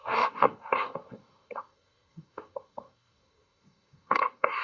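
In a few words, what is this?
knocking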